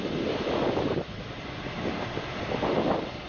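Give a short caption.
Vehicle driving on a dirt road: steady engine and tyre noise with wind.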